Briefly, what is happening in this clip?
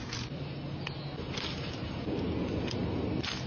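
Low rumble of a shopping cart being pushed, with sharp clicks and knocks as packaged groceries are picked up and put into the wire cart.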